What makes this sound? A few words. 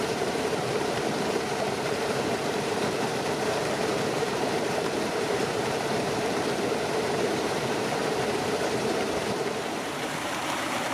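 stream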